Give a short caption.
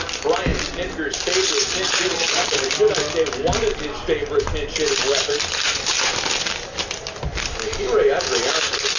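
Shiny foil trading-card pack wrappers being torn open and crinkled by hand, an irregular run of crackling and tearing that goes on pack after pack.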